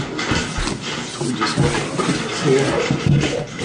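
Cardboard shipping box being opened by hand: flaps scraping and rustling against the packing, with a few knocks, the sharpest about three seconds in.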